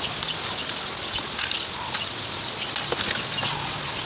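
A few sharp clicks and small taps from the hands and plastic case of a wall clock being handled at the centre of its face, the loudest click about three seconds in.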